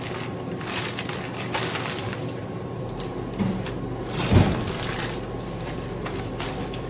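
Wet hands rubbing and massaging damp plaster of Paris bandage into a foot cast, a soft wet rubbing, with a single dull thump about four and a half seconds in.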